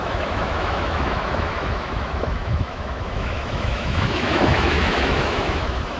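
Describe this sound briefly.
Sea waves breaking and washing up a pebble beach, four louder surges between a steady wash of surf, with wind rumbling on the microphone throughout.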